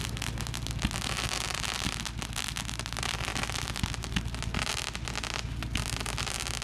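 Fireworks going off: a dense, rapid crackling and popping, with two louder hissing spells past the middle as more fireworks shoot up trailing sparks.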